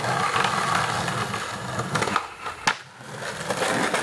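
Skateboard wheels rolling on concrete, with two sharp clacks of the board about two and a half and three seconds in. After a short lull the rolling starts up again.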